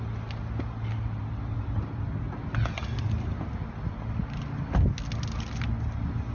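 A 2012 Dodge Charger idling steadily, a low even hum, with one loud thump about four and a half seconds in.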